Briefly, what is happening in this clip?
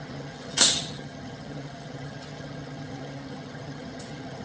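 A steady low hum of shop equipment.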